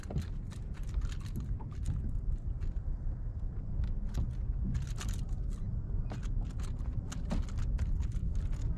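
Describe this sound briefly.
Irregular clusters of small, sharp clicks and crackles over a steady low rumble of wind on the microphone.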